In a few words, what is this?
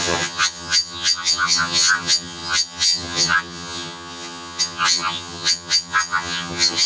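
blackbird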